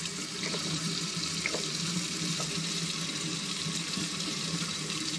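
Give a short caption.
Kitchen faucet running steadily into a stainless steel sink.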